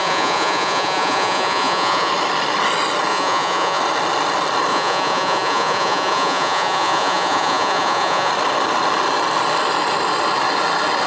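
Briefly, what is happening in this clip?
MAPP gas hand torch burning with a steady hiss, its flame turned down low to heat an aluminum coil without burning through it.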